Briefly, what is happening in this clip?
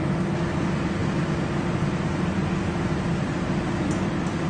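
Kitchen range hood exhaust fan running steadily, a constant whoosh of air with a low motor hum.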